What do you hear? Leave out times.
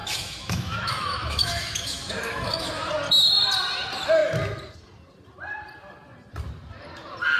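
Basketball game sound echoing in a gymnasium: a ball dribbling on the hardwood floor, with sneakers and players' and spectators' voices calling out.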